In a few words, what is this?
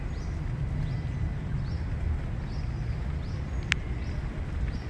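bird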